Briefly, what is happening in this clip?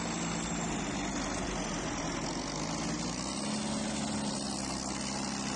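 Caterpillar 518 skidder's diesel engine running steadily close by.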